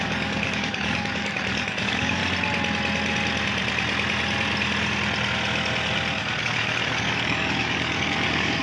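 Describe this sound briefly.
Massey Ferguson MF 275 tractor's diesel engine running steadily under load while dragging a levelling blade through flooded paddy mud.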